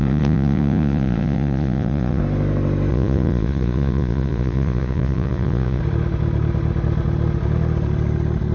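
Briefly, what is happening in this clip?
Kawasaki ZX-14R's inline-four engine running steadily through a short RLS Exhaust slip-on muffler.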